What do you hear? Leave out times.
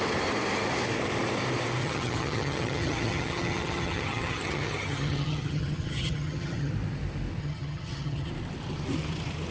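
Freightliner M2 rear-loader garbage truck driving, heard from its rear step: a steady diesel engine note under loud road and wind hiss from tyres on wet pavement.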